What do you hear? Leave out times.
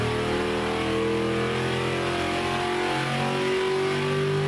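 AMC 401 V8 engine making a power pull under load on an engine dynamometer. Its pitch climbs steadily as it sweeps from about 1,650 rpm to about 6,350 rpm.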